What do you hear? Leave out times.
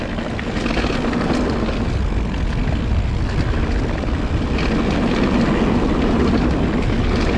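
Whyte G-170 mountain bike rolling fast down a dirt singletrack: steady tyre rumble on the trail and wind rushing over the action-camera microphone, with scattered short clicks and rattles from the bike over bumps.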